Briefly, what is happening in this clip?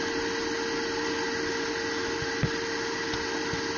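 A small electric motor-driven tool running with a steady hum and hiss. A few sharp clicks sound over it.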